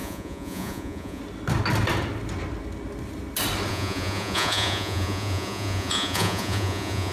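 Metal clanks and clicks of a portafilter being locked into a commercial espresso machine's group head and ceramic cups set on the metal drip tray grate. About three and a half seconds in, a low pulsing hum starts as the machine begins pulling the shot.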